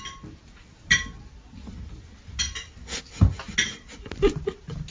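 Two sharp clinks with a short ringing tone, about a second apart, then a run of softer clicks and taps with a dull thump in the middle.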